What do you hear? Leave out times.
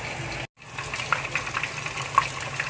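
A whole corn-flour-coated sea bass deep-frying in very hot oil in a wok: a steady sizzling hiss with scattered pops and crackles of the oil.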